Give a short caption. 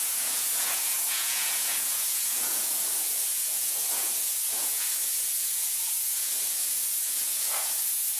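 Compressed-air blow gun hissing steadily as its jet is played over a car's body panels to blow off fine dust.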